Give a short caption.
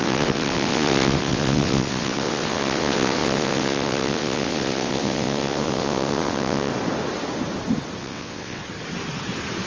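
Ocean surf washing continuously, with wind buffeting the microphone.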